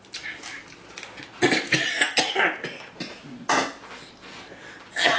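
A man coughing in several short, harsh fits, brought on by the chili heat of extra-spicy instant noodles.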